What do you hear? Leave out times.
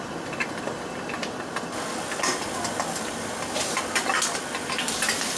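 An egg frying in oil inside a stainless-steel egg ring.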